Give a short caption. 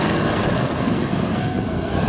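Paramotor engine and propeller droning as a powered paraglider flies overhead.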